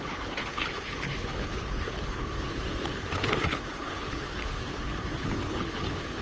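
Steady rushing noise inside a soot-lined wood-stove chimney flue, with scattered scrapes and knocks as equipment rubs against the flue walls.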